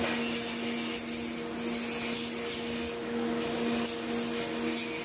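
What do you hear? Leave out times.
Power grinder running with a steady motor hum and a hissing grind whose high part swells and drops several times.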